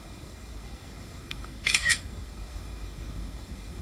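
A brief, sharp double click about two seconds in, against near silence.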